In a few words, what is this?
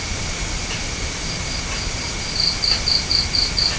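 insect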